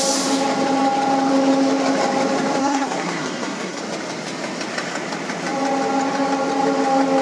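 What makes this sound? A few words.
train horn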